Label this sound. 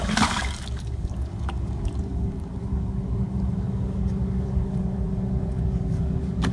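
pouring water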